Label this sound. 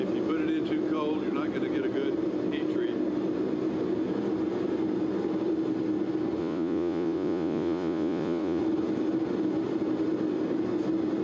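propane forge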